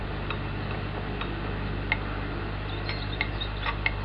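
A teaspoon clinking against a glass tea cup as the tea is stirred: a handful of light, irregular clinks, over a steady low hum.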